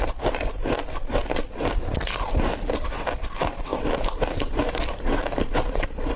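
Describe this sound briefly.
Frozen ice coated in powder being bitten and chewed, with a dense, continuous crunching and crackling as it breaks between the teeth.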